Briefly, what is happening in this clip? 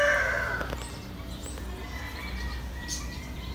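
A rooster crowing.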